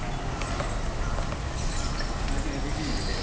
takasaki, small street, birds on wire
two birds chirping on a power wire, bicycle riders passing by - a car
international city scapes - social ambiences and topographic field recordings
3 August 2010, 13:22